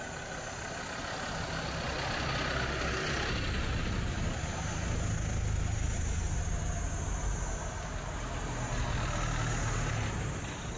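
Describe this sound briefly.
Outdoor ambience: a vehicle passing.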